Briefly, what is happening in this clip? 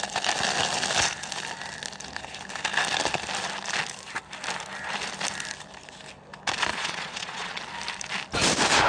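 Dry reused pure cement being crushed and crumbled by hand into a cement pot.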